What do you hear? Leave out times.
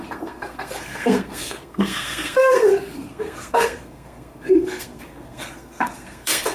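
Men laughing in short bursts and chuckles.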